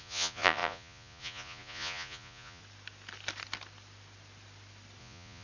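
Paper rustling and crinkling as a letter is unfolded and handled, in a few short bursts, the loudest about half a second in, over a low steady hum.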